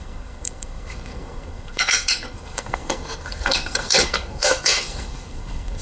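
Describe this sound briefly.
Metal TV-bracket plates and small screws clinking and knocking against each other and a wooden table as the screws are fitted by hand: irregular sharp clinks and clacks, several of them loud.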